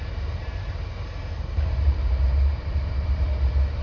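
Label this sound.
diesel engine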